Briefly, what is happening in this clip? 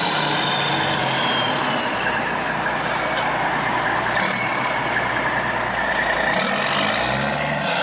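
Heavy truck engine running steadily.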